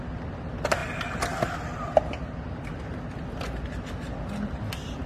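Handheld strapping tool on plastic baling strap: a cluster of sharp clicks and snaps about a second in, then a few fainter clicks, as the tool is worked and lifted off the strapped bale.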